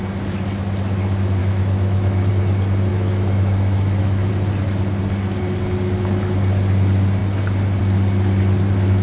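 Steady low motor hum under a constant rush of air and water: large greenhouse exhaust fans and an aquaponic system's water circulation running.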